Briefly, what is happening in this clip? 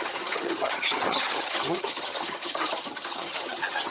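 Racing homer pigeons cooing in a small loft, among scattered light clicks and scratches.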